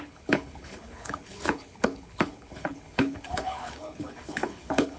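Steady rhythmic knocking, about two to three sharp strikes a second, some followed by a brief low ring.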